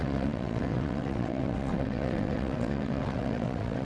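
Military trucks' diesel engines running as the vehicles drive past over a dirt track, a steady low rumble.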